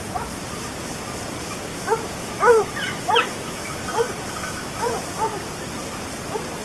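Pack of boar-hunting hounds baying on the trail of wild boar, a scatter of short yelping calls from several dogs. The loudest calls come about two and a half to three and a half seconds in.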